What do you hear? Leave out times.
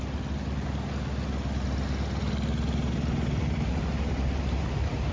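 A boat's motor runs with a steady low drone over the rush of water across a shallow, stony riverbed, slowly growing louder.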